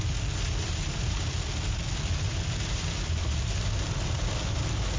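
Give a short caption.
Steady road noise heard inside a moving car: tyres running over a hail- and slush-covered road, with a low engine rumble.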